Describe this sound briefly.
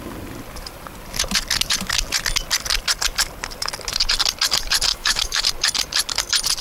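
Pepper mill grinding black pepper onto a block of raw beef.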